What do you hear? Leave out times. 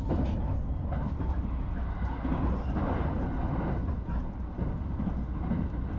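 Passenger train running along the line, heard from inside the carriage: a steady low rumble of wheels on rail with faint scattered clicks.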